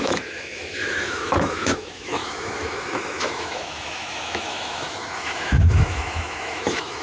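Gas torch hissing steadily as it heats a cracked copper steam pipe for soldering. A few sharp clicks come in the first two seconds, and a louder low thump comes about six seconds in.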